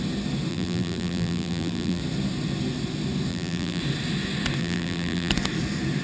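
A steady low drone of running machinery, with three light, sharp clicks about four to five seconds in.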